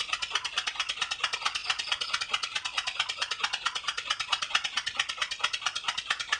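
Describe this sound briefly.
Small homemade oscillating-cylinder steam engine running fast, with a rapid, steady ticking chuff as its single cylinder rocks and exhausts.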